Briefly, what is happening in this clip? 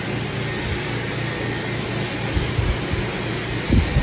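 Dyson hair dryer running steadily, blowing a constant rush of air through the hair being brushed, with a faint high steady whine.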